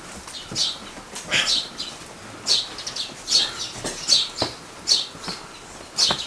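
Footsteps of several people walking and climbing steps, a scuff or tap about once a second.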